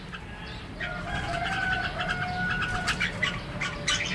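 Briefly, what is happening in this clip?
Red-whiskered bulbuls calling.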